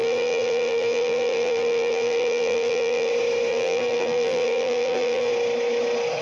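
Drain-cleaning machine running steadily with a constant loud hum, working a grease-clogged kitchen drain stack. The level dips briefly near the end.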